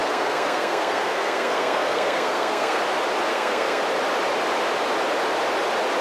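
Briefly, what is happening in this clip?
Steady FM static hiss from a handheld ham radio transceiver's speaker with the squelch open and no signal coming through: the sound of the receiver picking up no satellite downlink between contacts.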